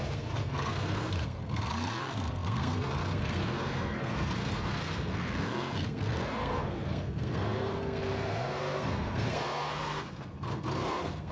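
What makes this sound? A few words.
race engine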